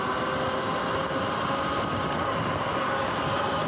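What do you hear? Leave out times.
Sur-Ron X electric dirt bike at riding speed: a whine from its electric motor and drivetrain over wind and tyre noise.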